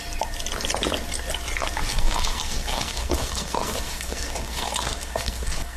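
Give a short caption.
Two dogs chewing and licking a small piece of food off a tabletop: irregular wet smacks, clicks and crunches.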